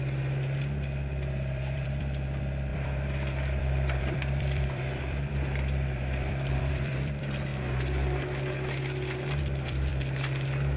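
Excavator's diesel engine running with a steady low drone while its bucket digs, with gravel and stones crunching and clattering against the steel.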